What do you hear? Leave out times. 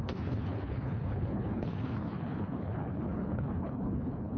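Preburners of Pirotecnica San Severo Rambo 31K flash-banger firecrackers burning loudly and steadily.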